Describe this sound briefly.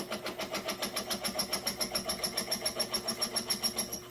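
Sherline mill drilling out an oblong, off-center hole in a cast shift-linkage part at about 400 RPM.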